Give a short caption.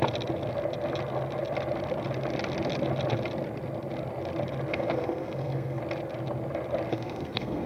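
A cyclocross bicycle in motion.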